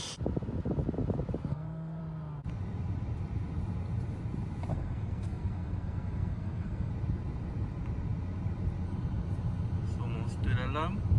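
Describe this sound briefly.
Car engine idling, heard inside the cabin as a steady low rumble, with a few short stretches of voices.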